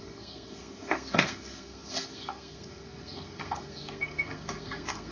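Scattered small clicks and knocks of wooden parts and a screw being handled while a screw is driven by hand with a screwdriver into the wooden vending-machine mechanism. The loudest knock comes a little over a second in.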